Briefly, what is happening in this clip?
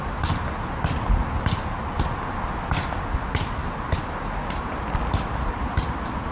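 A soccer ball being juggled: a run of uneven dull thuds as it is tapped off the foot and bounces on the asphalt, over a steady low rumble.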